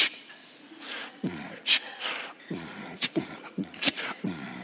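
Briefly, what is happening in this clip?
A man vocally imitating the bass thump of a car stereo: a string of short hummed 'mm' booms, each falling in pitch, at an uneven beat, with a few sharp mouth clicks between them.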